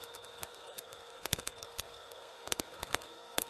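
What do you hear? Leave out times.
Flexcut detail knife cutting basswood by hand.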